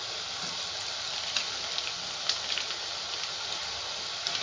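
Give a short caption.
Hot oil in a kadai sizzling steadily as strands of dough deep-fry in it, with scattered small crackles.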